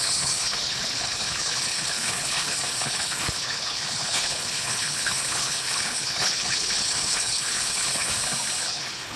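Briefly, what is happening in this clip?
Steady splashing hiss of water pouring from a pipe into a pond.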